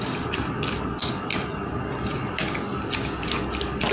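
A hand mashing and kneading cut raw mango mixture in a plastic bowl: faint wet handling noise with scattered sharp clicks, three of them standing out a little after one second, half a second later and near the middle.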